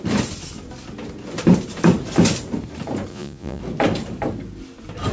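A cut section of cast iron drain pipe knocking and scraping as it is worked loose by hand, in a string of irregular knocks.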